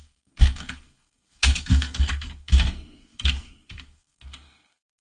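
Typing on a computer keyboard: a password is keyed in as irregular keystrokes, some single and some in quick runs, with short pauses between.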